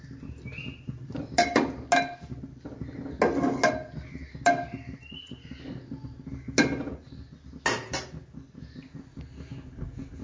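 Metal ladle stirring curry in an aluminium pressure cooker: a series of sharp, ringing clinks and scrapes of metal on the pot, the loudest pair about seven and a half seconds in.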